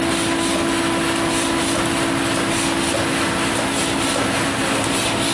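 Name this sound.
humanoid robot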